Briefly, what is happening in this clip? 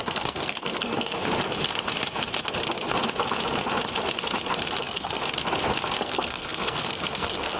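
Heavy rain and hail hitting the roof and windshield of a moving vehicle: a dense, steady patter of countless small impacts.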